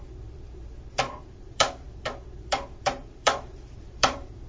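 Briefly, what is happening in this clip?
Homemade paper-towel-tube boomwhackers, cut to lengths tuned to do, mi, sol and la, tapped end-down on a tabletop to play a simple tune. About twenty short pitched taps in an uneven rhythm, grouped in phrases with brief pauses.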